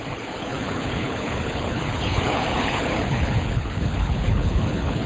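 Sea waves washing onto a shore, an even rushing surf that swells slowly and cuts off suddenly near the end.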